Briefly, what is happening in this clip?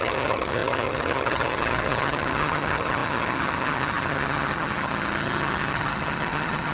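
John Deere 300B loader backhoe engine running and driving its freshly adjusted radial hydraulic pump while pump pressure is tested near 2,000 psi.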